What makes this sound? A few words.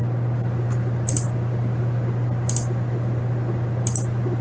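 computer mouse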